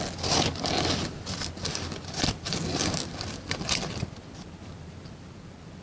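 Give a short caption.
Scissors cutting open a plastic sachet of talcum powder.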